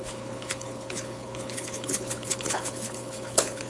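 Grated Parmesan cheese being shaken from a shaker can: scattered light ticks and rattles, with one sharper click about three and a half seconds in, over a faint steady hum.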